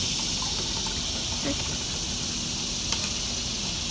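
Plastic spoon stirring a baking soda and water mix inside a plastic flask, with a sharp click about three seconds in, over a steady high hiss in the background.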